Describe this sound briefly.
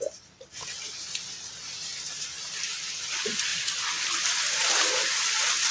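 Water sloshing and splashing around hands groping along the bed of a shallow muddy stream, feeling for an eel burrow.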